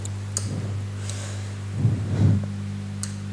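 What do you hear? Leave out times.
A few faint, scattered clicks of a pen tapping on an interactive display screen, over a steady low hum.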